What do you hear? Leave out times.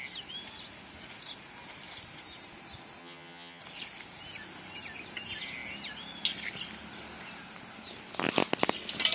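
Outdoor rural ambience.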